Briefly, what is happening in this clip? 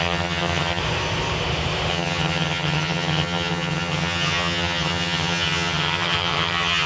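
Airbus A320 jet engines running at taxi power: a steady jet whine and hiss over a low rumble.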